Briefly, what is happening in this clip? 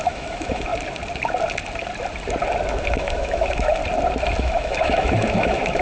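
Underwater sound through a GoPro's waterproof housing while snorkeling over a reef: a muffled, steady water hiss and rumble with scattered faint clicks and crackles.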